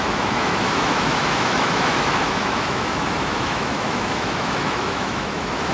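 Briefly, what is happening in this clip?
Steady rush of water and wind as a coastal ship's bow cuts through calm sea, the bow wave spraying along the hull.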